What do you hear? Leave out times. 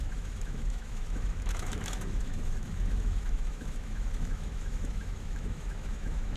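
Car cabin noise while driving in the rain: a steady low rumble of road and engine, with rain on the windshield and the wipers sweeping.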